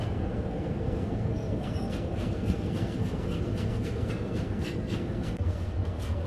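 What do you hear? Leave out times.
Loud, steady mechanical rumble of bakery machinery, with a scatter of sharp clicks and clatters over it.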